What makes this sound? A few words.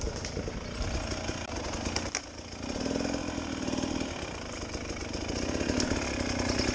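dirt bike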